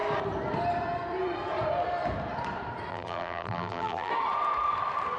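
Basketball bouncing on a hardwood court among the voices of players and crowd in the gym.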